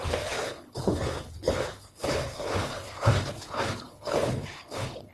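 Gloved hands kneading a bulgur and pepper-paste mixture for çiğ köfte in a stainless steel bowl, still without water: faint rhythmic rubbing and pressing, about two strokes a second.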